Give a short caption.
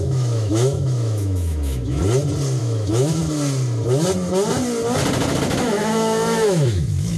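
A car engine being revved again and again.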